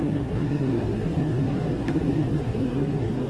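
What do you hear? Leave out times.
Steady jet engine and airflow noise inside the cabin of a Boeing 777-300ER climbing out after takeoff, from its GE90-115B turbofans, with a steady hum running through it.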